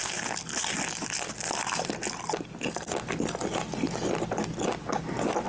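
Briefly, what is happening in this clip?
A person chewing.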